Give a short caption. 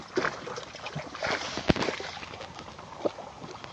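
Water sloshing and splashing against the side of a small boat.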